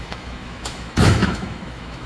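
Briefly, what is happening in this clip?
Scattered metal clicks and knocks from small parts of a sewer-jetting nozzle and hand tools being worked on a steel bench.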